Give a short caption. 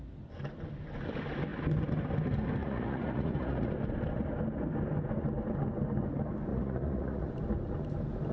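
Thunder.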